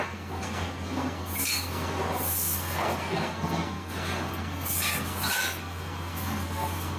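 Steady low machine hum, with several short scraping and clinking noises on top.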